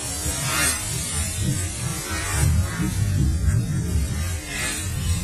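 A crackling firecracker going off, with faint scattered crackles and pops over a low uneven rumble on the microphone.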